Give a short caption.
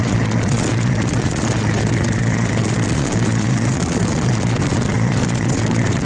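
Cruiser motorcycle engines running steadily at road speed, with heavy wind noise on the microphone.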